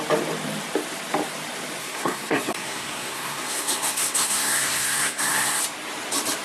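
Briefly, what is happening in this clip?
Small electric power tool working wood, its motor whine running in short segments that start and stop abruptly, the pitch bending now and then under load.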